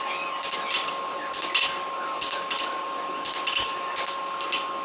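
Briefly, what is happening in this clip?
Ratchet wrench clicking in short runs of quick clicks, again and again, as it is swung back and forth tightening the camshaft cap bolts on a Toyota 2JZ cylinder head. A faint steady high hum sits underneath.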